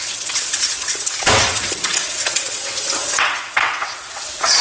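Diced calabresa sausage sizzling in hot fat in a frying pan, with scattered clicks and knocks of kitchenware, two sharp ones a little past the middle.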